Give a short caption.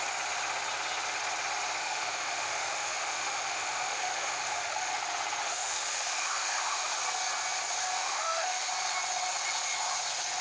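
Large band sawmill running, with a loud steady noise and no let-up.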